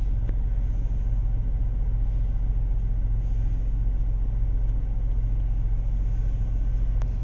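Steady low rumble of a car heard from inside its cabin, engine and road noise as it idles and creeps forward in a queue.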